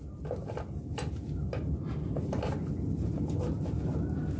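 Light clicks and taps from hand work on the parts of a dismantled 150cc Lifan ATV engine, a few spaced about a second apart, over a low steady rumble.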